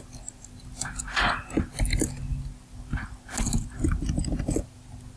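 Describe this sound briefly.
Computer keyboard typing: quiet, irregular keystroke clicks.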